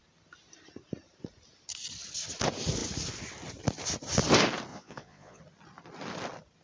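Scratchy rustle of a lace net curtain brushing over the phone as it is pushed aside, lasting about three seconds, with a shorter rustle near the end and a few small knocks before it.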